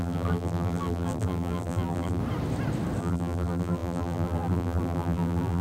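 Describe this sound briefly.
Birds calling over and over in short honking calls, with a steady low background noise beneath.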